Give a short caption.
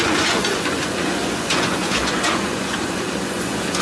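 Diesel engines of two JCB 3DX backhoe loaders running under load, with frequent clanks and knocks as their steel buckets break and scrape concrete and rubble.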